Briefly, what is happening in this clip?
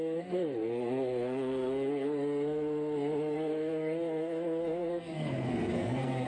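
Kreidler Flory 50 cc two-stroke moped engine running hard at steady high revs.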